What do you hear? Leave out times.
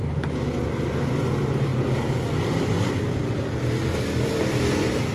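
Several dirt-track Bomber stock cars running their engines as the field circles the oval.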